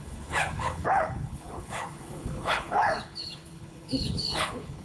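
Sulphur-crested cockatoo mimicking a dog: several short, rough, woof-like barks, with a few brief high squeaks in between.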